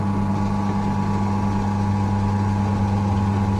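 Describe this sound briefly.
Bench drill press running with a steady motor hum while its bit is fed down into a metal bar to drill a Tommy bar hole.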